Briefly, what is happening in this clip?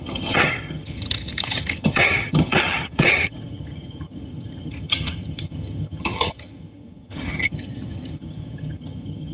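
Kitchen knife chopping a shallot on a wooden cutting board.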